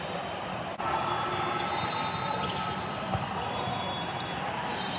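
Echoing din of a multi-court volleyball hall: balls being struck and bouncing, shoe squeaks and crowd chatter blending into a steady noise, with a brief dip about a second in.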